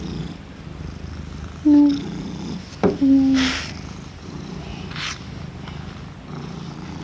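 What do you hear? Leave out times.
Tabby cat purring contentedly while being brushed.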